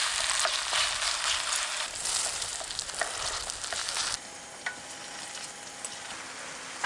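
Batter poured into a pan of hot oil, sizzling and frying as a seafood-and-chive pancake, with a wooden spatula spreading it. The sizzle is loud at first, then drops to a softer sizzle with a few light clicks about halfway through.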